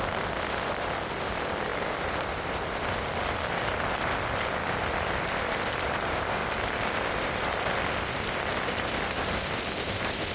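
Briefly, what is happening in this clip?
A car driving on a wet road, with a steady rush of tyre and rain noise.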